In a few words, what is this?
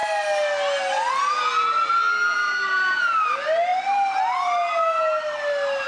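siren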